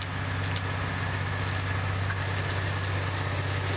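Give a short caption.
Diesel-electric locomotives of a test train, a DC-class and a DBR-class, running along the line with a steady low engine drone and wheels clicking over the rail joints.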